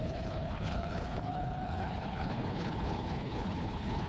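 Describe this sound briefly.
Rental kart's engine running hard, heard from the driver's seat, its pitch falling and rising with speed through the corners.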